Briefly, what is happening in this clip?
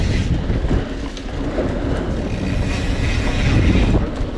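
Wind buffeting the microphone while a mountain bike is ridden over a rough trail, with a steady low rumble and constant rattling from the bike.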